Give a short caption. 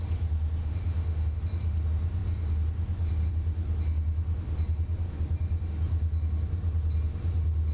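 A steady low rumble.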